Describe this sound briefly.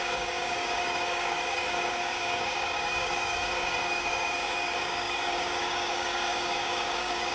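Cordless drill running steadily, boring a pilot hole into a metal bracket.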